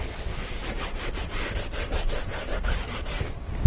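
A damp paper towel rubbing acrylic paint onto a stretched canvas in quick back-and-forth strokes, with a soft low thump near the end.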